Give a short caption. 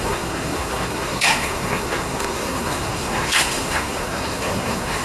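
Close-miked eating sounds: faint scattered mouth clicks and chewing.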